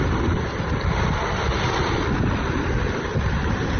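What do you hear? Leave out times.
Sea waves breaking and washing up the beach in a steady, continuous rush, with wind rumbling on the microphone.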